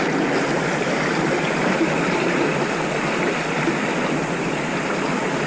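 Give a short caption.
Creek water running steadily, a soft even rush.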